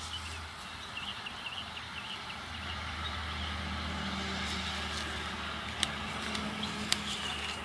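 An engine running steadily with a low hum, louder from about two and a half seconds in, with short bird chirps and a few sharp clicks over it.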